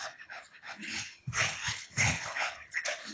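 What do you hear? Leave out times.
Two pugs play-fighting on a tile floor: quick, irregular panting breaths and scuffling.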